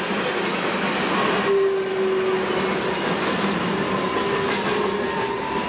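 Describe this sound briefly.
Covered hopper cars of a freight train rolling past close by: a steady, loud rumble and rattle of steel wheels on the rail, with thin wavering squealing tones from the wheels running through it.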